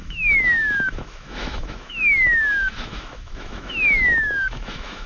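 Dog's beeper collar in point mode, sounding its hawk-scream tone while the dog holds a point: a falling, mewing whistle about a second long, repeated three times at even intervals of just under two seconds.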